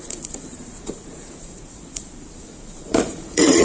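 A few faint ticks, then about three seconds in a click and a short, loud clatter of hard metallic objects: soldering tools being set down and handled on a workbench.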